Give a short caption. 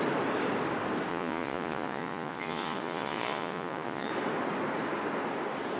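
A subway train crossing the elevated bridge overhead: a steady loud rumble with faint rapid clicking of the wheels over the rail joints.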